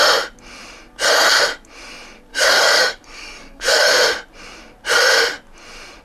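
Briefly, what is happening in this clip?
A man's forceful qigong breathing in a steady rhythm.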